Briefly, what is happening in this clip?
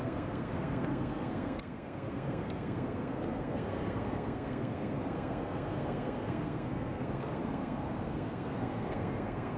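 Steady, dense background noise of a large hall, strongest in the low range.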